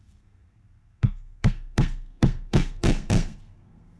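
A leather stitching chisel struck seven times in quick succession, about three blows a second starting about a second in, punching stitching holes through leather into a polyboard pad on an anvil.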